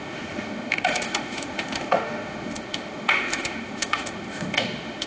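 Scattered sharp metallic clicks and clinks, about half a dozen at irregular intervals, as spark plugs are pulled from the plug wells with a long pickup tweezer and knock against the tool and each other in a gloved hand.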